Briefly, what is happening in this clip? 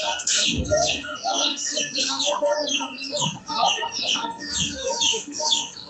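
Birds chirping rapidly and continuously.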